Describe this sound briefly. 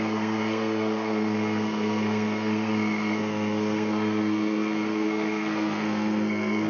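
Kirby Avalir 2 (G10D) upright vacuum cleaner running on carpet: a steady motor hum with a high whine over a rush of air. Its pitch wavers slightly now and then as it moves.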